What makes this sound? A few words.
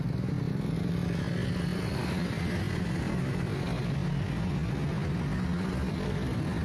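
road traffic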